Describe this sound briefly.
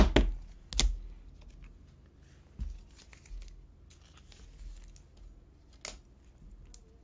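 Trading cards being handled, with a few sharp knocks as they are squared up and set down on a table.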